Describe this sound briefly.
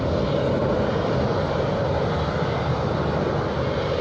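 Jet engines of an Airbus A350-900 taxiing.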